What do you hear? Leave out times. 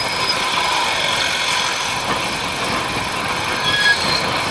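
Steady riding noise from an electric bicycle on a road beside slow traffic, mostly tyre and wind hiss.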